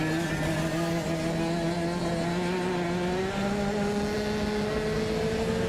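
Racing kart engine at full throttle, its pitch climbing slowly as the kart gathers speed down a straight, then falling sharply near the end as the throttle is lifted for the next corner.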